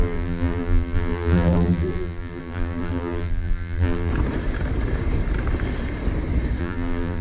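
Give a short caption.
Mountain bike descending a dirt downhill trail, heard through a GoPro action camera: steady wind rush on the microphone, with tyres and bike chattering over the ground.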